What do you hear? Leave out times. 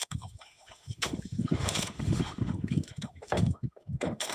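Water splashing and sloshing in irregular bursts, with some low thumps.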